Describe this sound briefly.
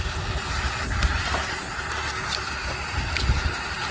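Extremus gas-canister backpacking stove burning with a steady hiss under a pot, while irregular gusts of wind rumble on the microphone. A few faint ticks and crinkles come from a paper coffee packet being opened.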